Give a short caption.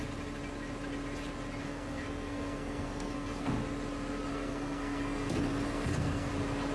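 Truck-mounted crane's engine running with a steady hydraulic hum while it lifts a wrecked truck.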